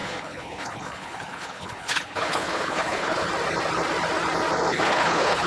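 Diesel engine of a Massey Ferguson narrow vineyard tractor running steadily while pulling a sensor-arm inter-row hoe. It gets clearly louder about two seconds in.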